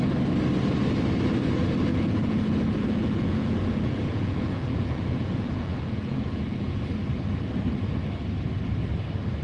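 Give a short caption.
Passenger train coach running at speed, heard from inside: a steady rolling rumble of wheels on rail with a low drone.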